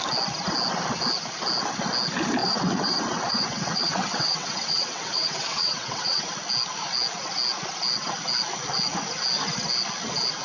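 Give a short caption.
Lion chewing on a warthog carcass, soft crunching and tearing at the meat and bone.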